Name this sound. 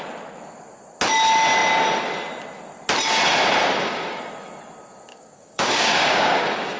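pistol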